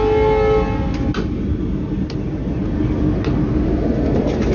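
Diesel locomotive horn sounding once for about a second and a half, a chord of several steady tones, over the rumble of the train. The rumble of the train then carries on, with a few sharp clicks from the wheels and coaches.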